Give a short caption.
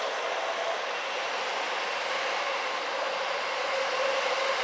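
Electric train running past on the tracks.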